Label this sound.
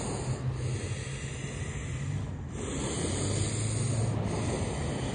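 breathing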